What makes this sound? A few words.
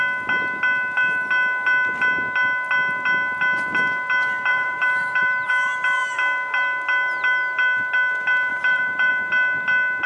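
crossing bell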